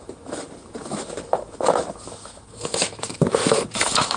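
A folded paper note being pulled out of a cardboard box and unfolded: rustling and crinkling of paper, a few scattered rustles at first and busier handling in the last second and a half.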